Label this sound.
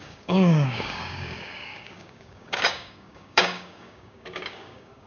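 voice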